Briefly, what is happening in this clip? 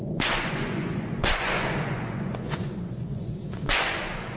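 A multi-bang Corsair 3 firecracker going off.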